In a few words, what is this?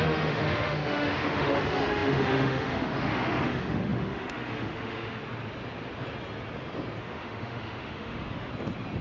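airplane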